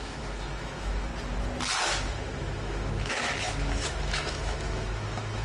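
Handling noise: a few short rustles and scrapes, the loudest about two seconds in and another just after three seconds, over a low steady hum.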